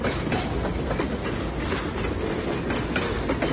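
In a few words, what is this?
freight train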